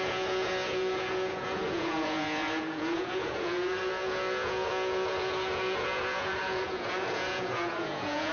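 A car drifting: its engine is held at high revs and its tyres squeal in one steady, loud note. The pitch sags and climbs back twice, about two seconds in and again near the end.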